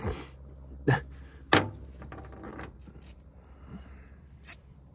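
Small metal hardware clinking in the hands, a few sharp separate clicks with the loudest a little under two seconds in, as a spare shear pin is fitted to replace the brush hog's sheared one.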